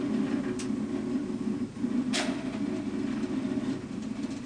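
RepRap 3D printer's stepper motors whirring as the print head and bed follow hand movements, with a few sharp clicks, the loudest about halfway through.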